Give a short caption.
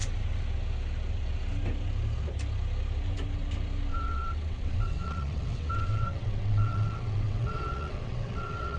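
John Deere 410K backhoe's four-cylinder diesel engine running steadily, heard from inside the cab.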